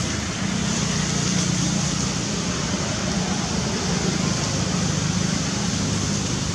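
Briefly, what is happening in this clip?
Steady outdoor background din.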